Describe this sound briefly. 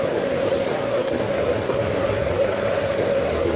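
Steady rain falling on corrugated metal roofing and a wet tiled yard, an even, unbroken hiss with no single drops standing out.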